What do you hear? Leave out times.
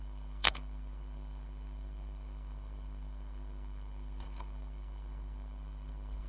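Steady electrical mains hum.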